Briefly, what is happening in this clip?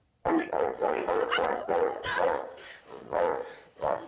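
A dog barking.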